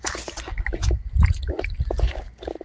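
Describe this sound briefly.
A freshly caught catfish flopping in a mesh landing net on concrete: irregular knocks, taps and rustling of the net.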